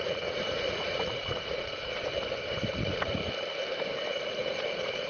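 Chicken curry bubbling at a steady boil in a clay pot, with a few soft knocks of a wooden spoon stirring it near the middle.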